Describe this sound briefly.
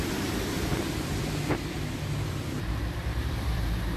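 City traffic on a rain-wet street.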